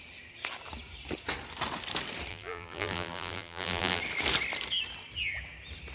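Rustling, scraping and clicking of hands working a gritty soil mix around a bonsai's base and setting a metal ring collar, a dense run of small noises through the middle. Birds chirp now and then in the background.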